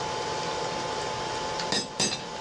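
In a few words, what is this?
hammer and anvil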